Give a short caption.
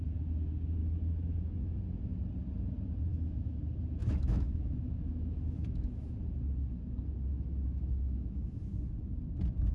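A car's road noise and engine rumble as it drives, dominated by a low rumble.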